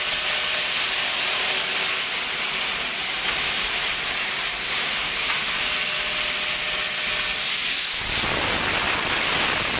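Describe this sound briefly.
Loud, steady rushing hiss of industrial machinery with a continuous high whine.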